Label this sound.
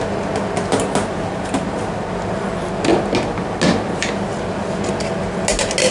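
blender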